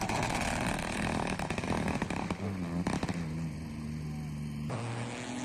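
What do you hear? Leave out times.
Rally cars at racing speed on a tarmac stage, their engines revving hard, the pitch stepping up through the gears and falling away with braking and downshifts.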